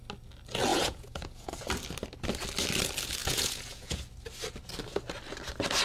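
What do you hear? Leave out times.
A sealed Mosaic Basketball blaster box being torn open.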